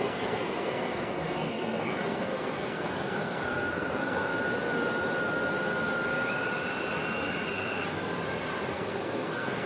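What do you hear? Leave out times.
Radio-controlled 1:8 scale construction vehicles running.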